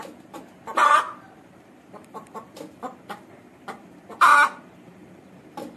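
Aseel hen pecking grain from a feeder pan, making a run of light, quick ticks. Two loud clucks come about half a second in and again about four seconds in.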